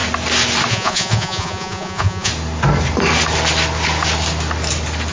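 Rubber scuffs and light knocks as a low-profile run-flat tire is worked by hand over an alloy rim on a tire changer, with one dull thump about two and a half seconds in.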